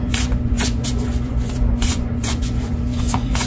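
A deck of tarot cards being shuffled by hand: a quick, even run of soft card snaps, about three to four a second.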